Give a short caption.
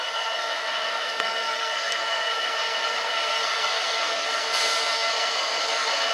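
EWS Class 66 diesel-electric locomotive moving slowly past, its EMD two-stroke V12 diesel running with a steady drone and high whine that grows gradually louder as it comes closer.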